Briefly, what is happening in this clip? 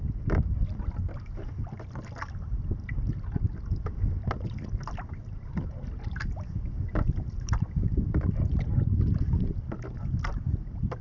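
Water lapping and splashing against a wooden kayak's hull as it is paddled along, with irregular small slaps. Wind rumbles steadily on the microphone underneath.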